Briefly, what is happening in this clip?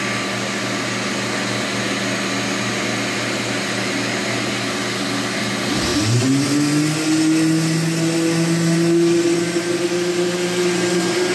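Corded random orbital sander sanding cured fairing compound on a fibreglass sailboat hull's gel coat.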